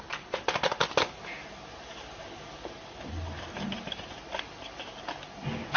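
A quick run of crisp rustling clicks, then a few soft low knocks, as leavening powder is added to a bowl of baghrir batter.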